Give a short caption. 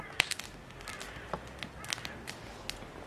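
Wood fire in a metal fire bowl crackling, with frequent sharp pops at irregular intervals.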